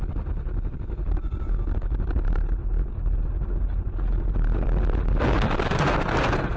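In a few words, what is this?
car crash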